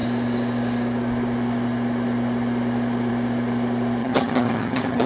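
Slide projector's cooling fan humming steadily with a constant low electrical tone, and one click of the slide change a little over four seconds in.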